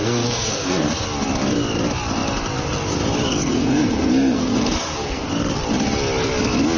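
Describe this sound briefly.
KTM enduro motorcycle engine heard from a camera on the bike, revving up and down in quick throttle bursts as it picks its way over rocks.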